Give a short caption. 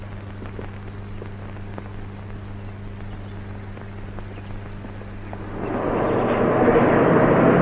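Worn film soundtrack hiss with a steady low hum and scattered crackles.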